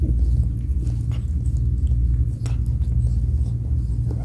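Mother cat licking her newborn kitten: scattered short wet licking and smacking clicks, over a steady low rumble.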